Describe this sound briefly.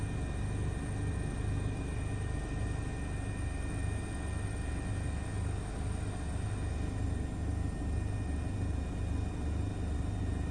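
Airbus H145 D2 helicopter heard from inside the cockpit in flight: a fast, steady low rotor beat with constant high whining tones over it.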